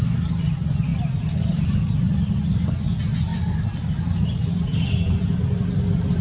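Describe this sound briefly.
Insects drone steadily at a high pitch, with scattered short bird chirps over the top.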